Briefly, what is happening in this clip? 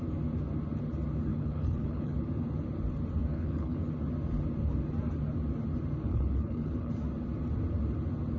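Steady low rumble inside an airliner's cabin as it taxis, its jet engines running at low power.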